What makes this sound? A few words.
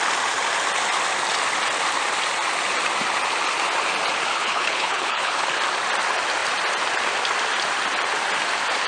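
stream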